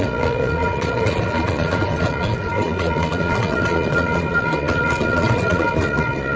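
Miniature park railroad cars rolling past a grade crossing, wheels rumbling and clicking on the rails, with a steady high ringing from the lit crossing signal's bell over it.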